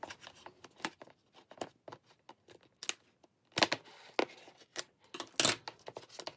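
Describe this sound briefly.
Packaging of a boxed computer mouse, a clear plastic sleeve and a cardboard box, being torn and pulled open by hand.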